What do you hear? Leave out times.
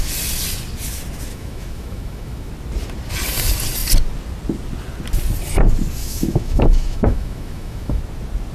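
Paper and cardboard packaging handled by gloved hands: rustling and sliding of a paper insert and box card, with a few sharp taps and knocks as pieces are picked up and set down.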